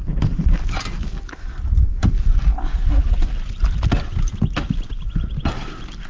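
Pickaxe striking hard, dry, stony soil: about half a dozen irregularly spaced blows, with loosened dirt and pebbles scraping between them.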